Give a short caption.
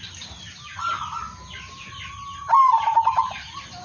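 Zebra doves cooing.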